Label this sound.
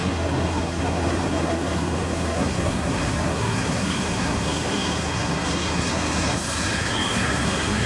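diesel locomotive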